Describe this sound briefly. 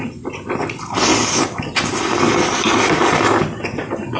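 Slurping spicy fire noodles off chopsticks and chewing them, in a string of short, wet, noisy bursts.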